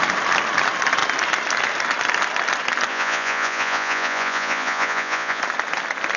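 Crowd applauding: many hands clapping steadily together, slightly quieter toward the end.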